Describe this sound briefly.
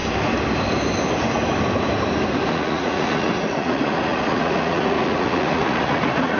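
Train rolling past: a loud, steady rumble and rattle of wheels on rail.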